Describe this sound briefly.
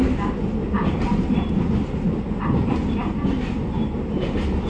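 A Gono Line train running along the rails, heard from inside the carriage.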